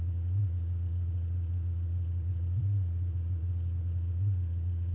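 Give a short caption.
Loud, steady low electrical hum with fainter overtones, the kind given off by mains-powered bench equipment or picked up by the recording.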